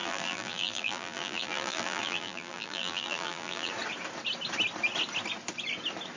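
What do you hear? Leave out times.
A brood of week-old Silkie chicks peeping faintly and continuously, many short high chirps overlapping, with a few brief rustles as they scramble over the food and the litter.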